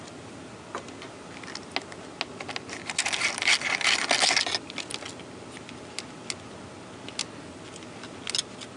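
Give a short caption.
Small screwdriver and tweezers working the screws out of an opened MacBook Pro: scattered light metallic clicks and ticks.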